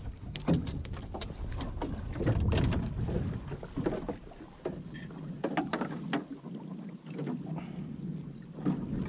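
Small fibreglass boat at sea: water slapping and lapping against the hull with wind on the microphone, and irregular knocks and rustles as the gill net is handled over the gunwale.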